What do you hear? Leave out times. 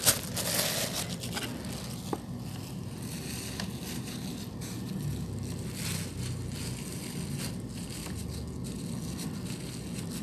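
Plastic sheet crinkling and tearing as it is handled and wrapped.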